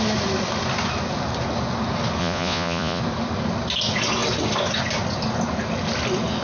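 Curry paste and vegetables sizzling softly in a wok, with liquid poured in from a pouch. A few sharp crackles come about three and a half seconds in.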